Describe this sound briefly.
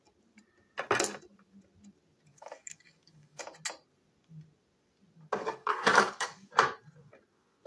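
Scattered sharp clicks and taps of hard plastic toy-train parts and a metal screwdriver being handled on a tabletop while a small screw is worked out of a plastic chassis.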